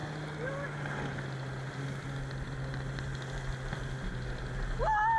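Snowmobile engine running steadily under a constant rush of noise. About five seconds in, a person lets out a loud, long held yell that drops in pitch as it ends.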